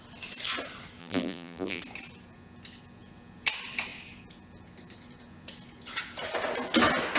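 Metal clinks and clatter of a trailer emergency air-brake coupling (gladhand) being handled and reconnected. There are several separate sharp clicks, with the loudest clatter near the end.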